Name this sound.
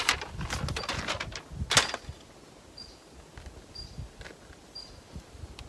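flashing tape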